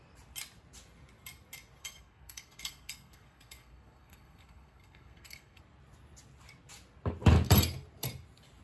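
Small metal hand tools clinking and rattling as they are handled, with a louder burst of clattering knocks about seven and a half seconds in.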